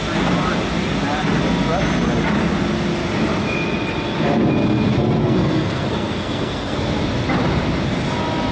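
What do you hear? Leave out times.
Steady machinery noise in a large, echoing factory hall, with short whining tones that come and go and a few louder knocks.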